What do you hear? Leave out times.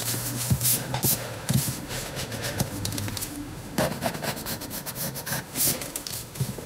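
Paper and pencil craft handling on a tabletop: irregular scratchy strokes, paper rustling and scattered taps.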